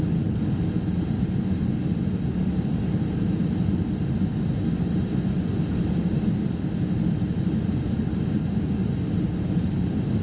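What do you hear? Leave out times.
Airliner cabin noise heard from a window seat in flight after takeoff: a steady low roar of jet engines and airflow.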